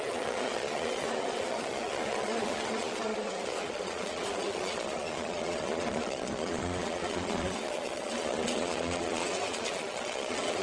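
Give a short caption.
Engine of an open tube-frame off-road buggy running steadily while under way, with wind rushing over the microphone.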